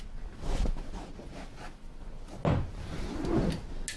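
Handling noise as a PVC-tube LED light baton is picked up and moved: scattered rustles and light knocks, with one sharp knock about two-thirds of the way through.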